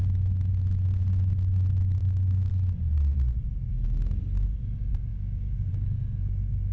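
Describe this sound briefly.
Rotax 912iS fuel-injected flat-four engine of a Sling 2 light-sport airplane running at low power while taxiing, heard from inside the cockpit as a steady low rumble.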